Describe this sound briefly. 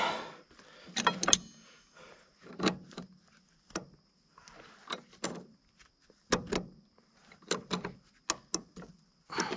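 Hand tools and steel winch cable clinking and knocking: locking pliers, tongue-and-groove pliers and clamps handled against the wire rope on the winch drum, in irregular sharp clicks with some scraping.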